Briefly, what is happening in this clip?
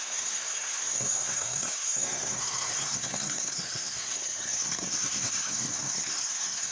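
Angle grinder with a grinding disc grinding down weld beads on square steel tube: a loud, high, steady whine over the rasp of the disc on the metal, its pitch sagging slightly at times.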